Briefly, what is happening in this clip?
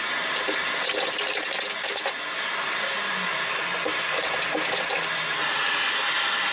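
Handheld gas-canister blowtorch hissing steadily as it heats underseal on a car's underbody to soften it, with irregular scrapes and clicks of a hand scraper working the softened underseal off the steel.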